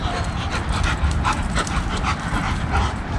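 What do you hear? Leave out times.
Rottweiler panting close by.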